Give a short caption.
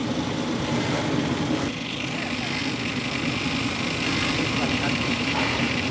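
Kerosene-fired pressure burner running at full flame under a pot of boiling noodle water: a steady low roar.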